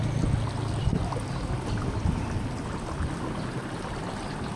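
Outdoor ambience by a pond: water trickling over a steady low hum that fades after about two seconds, with a single sharp click about a second in.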